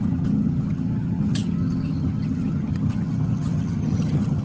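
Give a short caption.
An engine running at a steady, unchanging speed: a low, even drone, with a few faint ticks over it.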